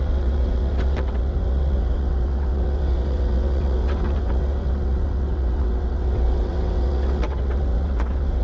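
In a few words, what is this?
engine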